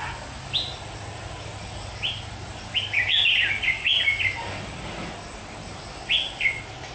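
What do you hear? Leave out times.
Red-whiskered bulbul singing.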